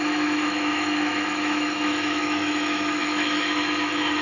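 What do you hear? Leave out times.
Record Power WG250 wet stone grinder running steadily, its motor giving a constant hum with a clear steady tone.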